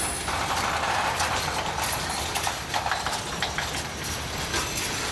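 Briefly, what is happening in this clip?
Freight train of covered hopper cars rolling past at low speed: a steady low rumble, with the irregular clack of wheels over rail joints.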